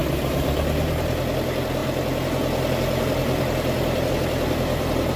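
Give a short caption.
Small diesel engine of a trailer reefer unit, with a steady whine over it, being cranked after its fuel system was hand-primed following a cold-weather no-start.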